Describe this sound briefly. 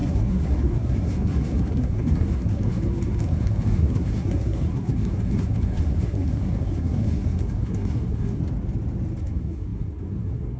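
Cabin noise of an Airbus A320-family jet rolling along the runway after touchdown: a loud, deep rumble of engines and wheels that fades steadily as the plane slows to taxi speed.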